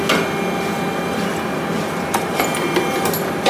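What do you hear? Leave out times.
Scattered metal clinks, taps and knocks from handling a steel multi-cavity mould on a silicone moulding press, over a steady workshop hum.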